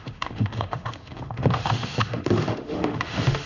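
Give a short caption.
Power cables being fed through a plastic PVC junction box by hand.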